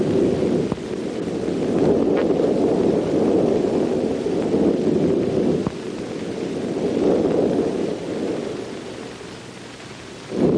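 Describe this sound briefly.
Storm wind rising and falling in gusts.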